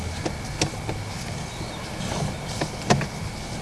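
Sewer inspection camera's push cable being pulled back through the line: a steady low hum and a faint high tone, with a few sharp clicks.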